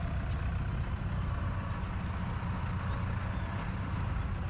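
Tractor engine running steadily, heard from inside the cab as the tractor drives along, with a deep low drone.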